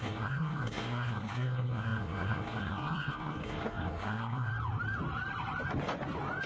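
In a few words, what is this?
police siren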